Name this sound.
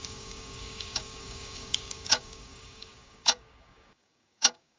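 clock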